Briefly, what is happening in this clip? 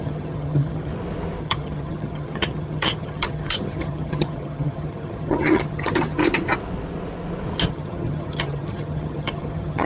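Wooden jigsaw puzzle pieces clicking and tapping against each other and the tabletop as they are handled and fitted into place. Sparse, irregular sharp clicks.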